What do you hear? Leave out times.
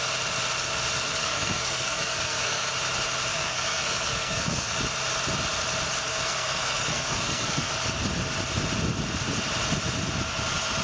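International DT466 7.6 L inline-six diesel engine of a bucket truck idling steadily.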